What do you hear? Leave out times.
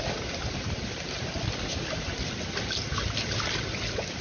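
Steady rain in strong wind, the wind rumbling on the microphone.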